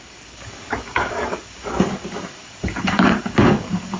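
A large cardboard shipping box being handled with scissors at its taped seam: short rustles and scrapes of cardboard, then a sharp knock against the box about three and a half seconds in, the loudest sound.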